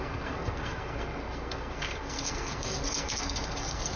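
Sashimi knife being stroked back and forth on a Shapton Kuromaku #5000 ceramic whetstone to finish the edge, a soft scraping rasp with each stroke. Faint at first, the strokes become clearer and more regular about halfway through.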